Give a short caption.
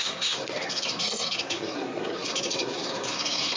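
European starlings calling.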